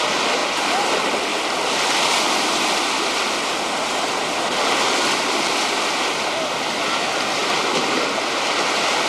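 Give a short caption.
Waves breaking and washing around people standing in the water: a steady rushing of surf.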